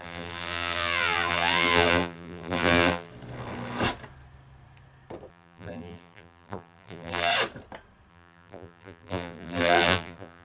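Corded drill driving bolts through a metal pipe flange into a wooden ceiling beam. It makes one run of about two seconds with the motor pitch rising and falling as the bolt bites, then several short bursts on the trigger.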